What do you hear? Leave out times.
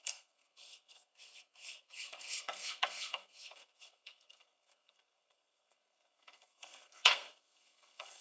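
A cat moving about and scratching inside a closed wooden drawer cabinet: bouts of scratching and rubbing against the wood.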